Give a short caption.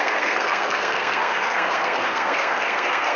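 Audience applauding, steady throughout.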